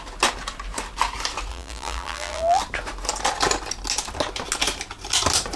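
Scattered light clicks and taps of fishing lures and their plastic packaging being handled, with a short rising squeak about two and a half seconds in.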